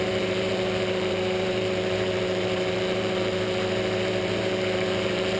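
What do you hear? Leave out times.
Powered parachute's engine and propeller running steadily in flight: an even drone at one pitch, without revving up or down.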